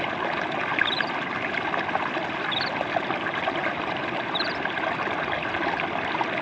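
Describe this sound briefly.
Water trickling and babbling steadily over stones in a small stream.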